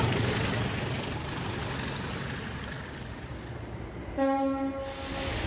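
Diesel locomotives passing at speed, their rumble dying away, then one short blast of a locomotive horn about four seconds in.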